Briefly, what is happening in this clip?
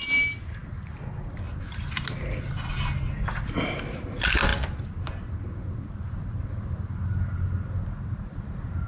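Metal hand tools and carburetor parts being handled.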